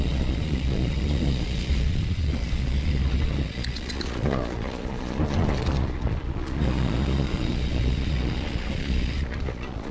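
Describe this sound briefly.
Riding noise from a Trek Roscoe 9 hardtail mountain bike on a dirt singletrack: tyre rumble and frame rattle over the trail, with wind buffeting the microphone.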